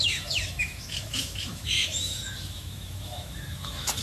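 A small bird chirping. A quick run of high falling chirps comes in the first second, more scattered chirps around two seconds in, then a thin steady high note.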